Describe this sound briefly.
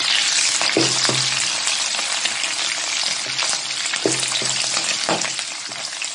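Pork belly pieces sizzling in hot oil in a non-stick wok, stirred and turned with a spatula that knocks and scrapes against the pan a few times.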